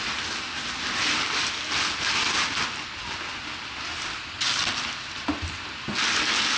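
Plastic wrapping and a plastic bag rustling and crinkling as they are handled, in several bursts of rustling, the fullest near the end.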